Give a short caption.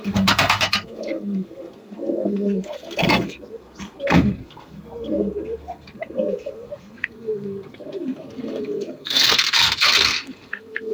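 Pakistani flying pigeons cooing over and over, low throaty coos one after another. A few brief, louder rustling noises cut in.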